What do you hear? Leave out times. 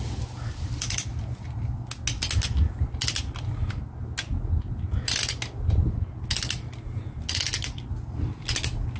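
Ratchet wrench clicking in short, irregular runs while the connecting-rod cap nuts on a MerCruiser 3.0 L crankshaft are turned down to a first-pass torque of 20 foot-pounds, over a steady low hum.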